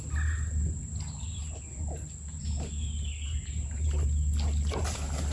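A few short, faint animal chirps and calls over a steady low rumble.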